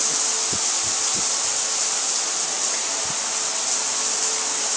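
Water spraying from the body jet nozzles of a shower panel: a steady high hiss of fine jets hitting the wall, with a few faint knocks.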